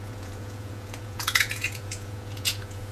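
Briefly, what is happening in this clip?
Kitchen handling of eggs and bowls.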